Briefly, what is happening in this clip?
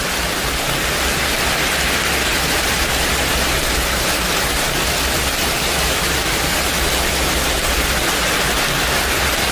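Steady rain ambience: an even, continuous hiss of rainfall with a low rumble underneath, swelling and easing slightly.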